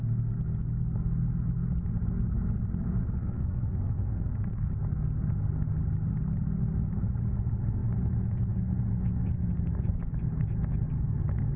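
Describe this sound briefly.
Tuned 2012 Jeep Grand Cherokee SRT8's 6.4-litre HEMI V8, heard from inside the cabin: a deep rumble while lining up.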